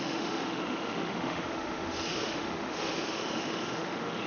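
Nankai limited-express electric train standing at the platform: a steady hum from its onboard equipment, with short hisses of released air, the strongest about two seconds in.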